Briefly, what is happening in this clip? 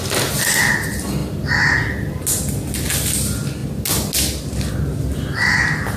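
Plastic basket-weaving wire being handled and pulled through the weave: faint rustling, a couple of sharp clicks and a series of short high squeaks.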